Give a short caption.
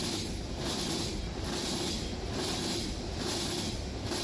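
A CN freight locomotive's air horn sounds a loud chord with short breaks.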